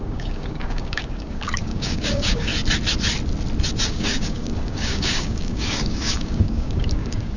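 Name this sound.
rooster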